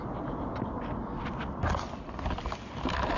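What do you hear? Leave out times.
Knocks and thumps on a GoPro strapped to the plastic body shell of a stopped FTX Carnage RC car, over a steady rushing noise.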